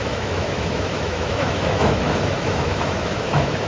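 Small waterfall rushing steadily into a river pool, with a short knock near the end.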